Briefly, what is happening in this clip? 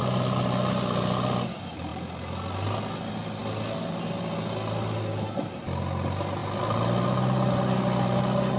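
JCB 3DX backhoe loader's diesel engine working under load as the front loader bucket pushes earth.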